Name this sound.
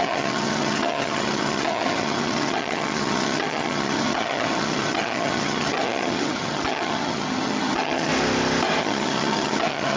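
metal bar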